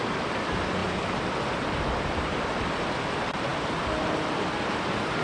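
Mountain headwater stream rushing over rocks: a steady, even rush of water.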